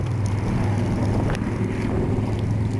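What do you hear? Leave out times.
Water sprinkling from the rose of a plastic watering can onto freshly planted flower-bed soil, over a steady low rumble, with a few brief knocks.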